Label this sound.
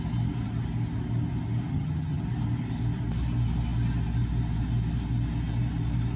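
machine motor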